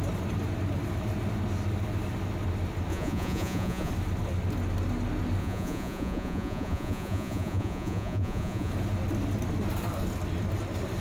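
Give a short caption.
Route bus heard from inside the cabin: the engine runs with a steady low drone under road noise.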